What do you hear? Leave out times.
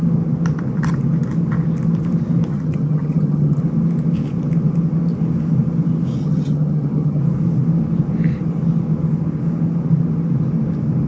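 Steady low hum, with a few faint small clicks and ticks from a small screwdriver working screws on a plastic drone frame.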